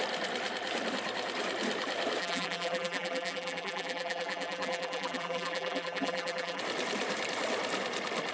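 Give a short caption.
Tohatsu 5 hp four-stroke outboard motor running steadily in a test tub of water, cowling off.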